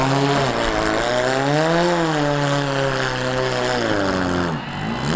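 Demolition derby car engine revving hard under load as the cars shove against each other, its pitch rising and falling several times. It drops sharply off throttle about four and a half seconds in, then climbs again.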